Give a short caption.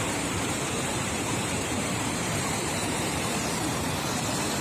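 Rushing white water of a swollen, muddy mountain river pouring through rapids and over a weir.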